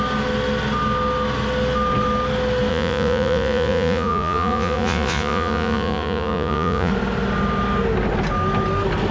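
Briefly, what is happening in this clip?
Truck-mounted forklift running.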